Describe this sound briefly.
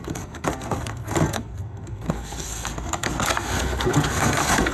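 Clear plastic blister packaging and a plastic bag being handled around a toy RC car.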